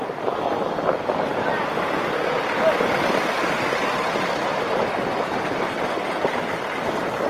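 Street traffic and wind noise picked up while riding an electric kick scooter along a city road: a steady noise with no distinct engine note, growing louder near the end.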